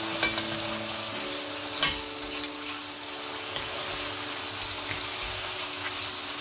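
Beef steaks sizzling steadily in oil in a nonstick frying pan, with a few sharp clicks of metal tongs against the pan as the steaks are turned, the loudest about one and a half seconds in.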